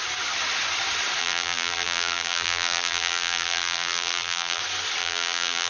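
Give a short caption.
Electric drill driving a hole saw through steel tube in a tube notcher.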